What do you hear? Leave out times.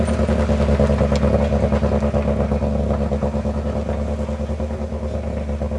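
Rally cars passing one after another on a gravel stage.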